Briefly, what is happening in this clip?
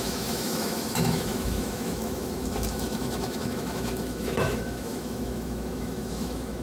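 Hot oil sizzling steadily as a sweet potato puri deep-fries in a kadai, with a few short clicks of the metal wire skimmer against the pan.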